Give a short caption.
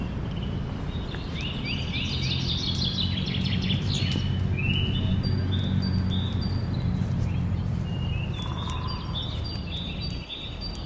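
Wood fire crackling, with sharp pops and cracks from the burning planks, while a songbird sings short repeated phrases in the background.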